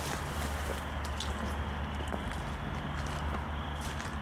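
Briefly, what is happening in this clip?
Footsteps through dry brush and undergrowth.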